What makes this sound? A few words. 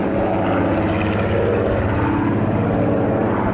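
aircraft engine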